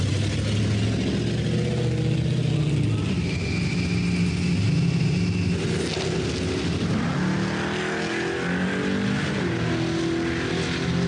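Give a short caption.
Drag cars accelerating hard down the strip: a Chevrolet Nova's engine revs up through the gears, its pitch climbing and dropping at each shift.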